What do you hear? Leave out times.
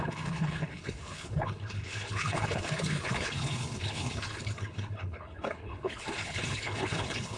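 Dishes being washed by hand in a kitchen sink: water trickling and splashing.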